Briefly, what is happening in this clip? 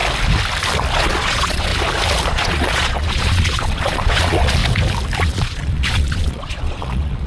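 Wind on the microphone over the splashing of shallow seawater as a person wades barefoot along the beach, with many small, crackling splashes.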